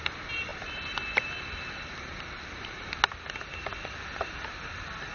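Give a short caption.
Heavy rain and city traffic on a wet road: a steady hiss of rain and tyres over a low rumble of engines.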